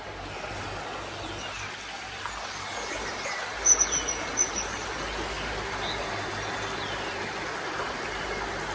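Steady rush of a shallow, rocky river, growing a little louder over the first couple of seconds, with birds chirping over it and a quick run of high chirps about four seconds in.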